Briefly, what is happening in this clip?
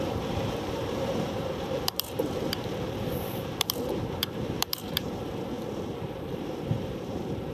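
Wind rushing over a handlebar-mounted action camera's microphone, mixed with road rumble from a bicycle riding on asphalt.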